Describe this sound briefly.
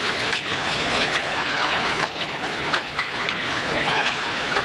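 Ice hockey game in a rink: a steady din of skates scraping the ice, broken by frequent sharp clacks of sticks, puck and boards.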